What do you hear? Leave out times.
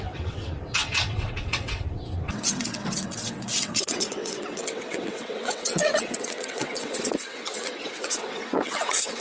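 Irregular metallic clicks and clinks of a hand wrench turning nuts and bolts on a steel air-conditioner wall bracket as it is tightened up.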